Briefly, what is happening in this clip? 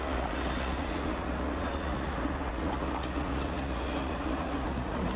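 TGV high-speed train running slowly over the station approach tracks.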